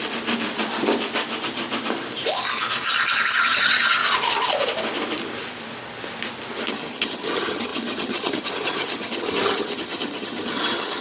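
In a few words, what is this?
toothbrush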